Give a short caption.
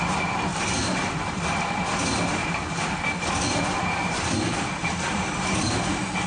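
Antique flat-belt-driven engine lathe running while turning a steel boring bar.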